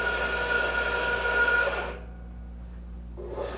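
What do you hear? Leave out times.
4x6 horizontal metal-cutting bandsaw running, its motor and blade giving a steady whine with several constant tones.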